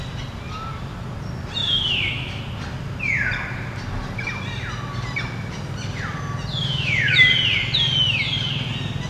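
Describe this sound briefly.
Birds calling: many short whistled calls, each sliding down in pitch, repeated and overlapping, over a low steady rumble.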